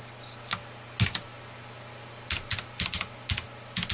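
Computer keyboard keystrokes, slow typing: a few separate clicks in the first half, then a quicker run of keystrokes in the second half, over a steady low hum.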